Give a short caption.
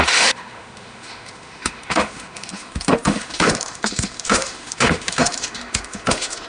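A cleaver chopping the claw tips off raw chicken feet on a thick wooden chopping block.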